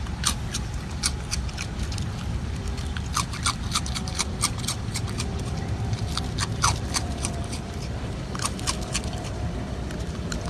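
A raccoon chewing crunchy ring cereal: a run of sharp, irregular crackles and clicks over a low steady rumble.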